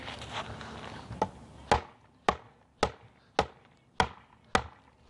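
A TOPS El Chete, a heavy 1095 high-carbon steel cleaver, chopping into a log. After one lighter strike, seven sharp chops come in an even rhythm, roughly two a second.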